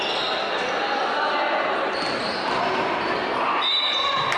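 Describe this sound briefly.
Indoor basketball game sound: players' voices and a ball bouncing on a hardwood court, echoing in a large hall.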